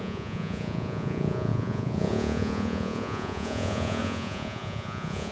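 Motor vehicle engines running as cars pass close by on a street, louder around the middle as one goes right past.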